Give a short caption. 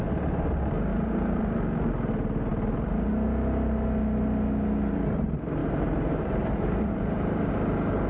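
TVS Apache RR 310's single-cylinder engine running as the motorcycle is ridden, its pitch rising and falling with the throttle several times, over a steady rush of road and wind noise.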